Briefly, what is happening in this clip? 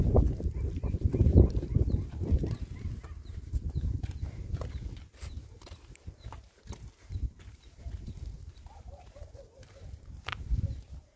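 Footsteps on a dirt and gravel lane.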